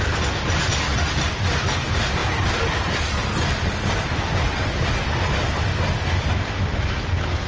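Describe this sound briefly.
Loaded-length freight train of steel coal hoppers and gondolas rolling past.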